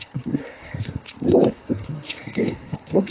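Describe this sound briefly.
Someone walking on a concrete sidewalk: irregular low footfalls and handling bumps, with many small sharp clicks and ticks throughout.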